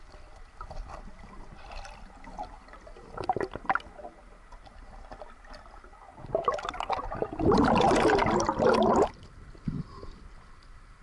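Muffled underwater gurgling and bubbling heard through a camera held under river water, with small crackles and knocks. About six and a half seconds in comes a much louder rush of water and bubbles that lasts about two seconds and then stops suddenly.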